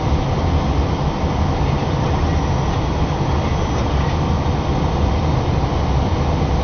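Steady rumble and rush of airflow and engine noise inside an Airbus A320 cockpit in flight on approach, strongest in the low end and unchanging.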